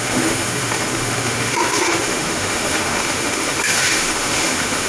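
A flat metal spatula stirring pointed gourd pieces in a metal kadai, knocking against the pan three times in quick succession about two seconds in and once more near four seconds. A steady low hiss from the pan with its splash of water runs underneath.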